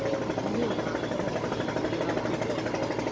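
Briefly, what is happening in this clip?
Diesel engine of a wooden country boat running with a rapid, even knocking beat, with voices in the background.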